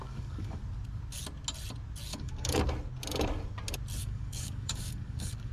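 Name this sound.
ratchet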